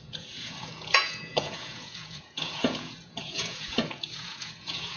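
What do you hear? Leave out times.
A hand kneading and mixing a grated potato and semolina mixture in a stainless steel bowl. It gives a soft rustle with irregular clicks against the steel.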